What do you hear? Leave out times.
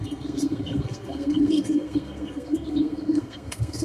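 Birds chirping and calling over a steady low hum, with scattered clicks.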